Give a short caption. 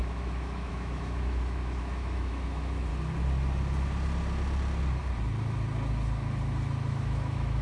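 A small tour boat's engine running steadily.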